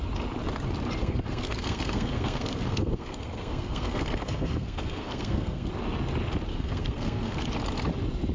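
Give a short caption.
Mountain bike riding fast down a dry dirt singletrack: a continuous rush of tyre and wind noise, with constant clattering and knocks from the bike as it runs over bumps and roots.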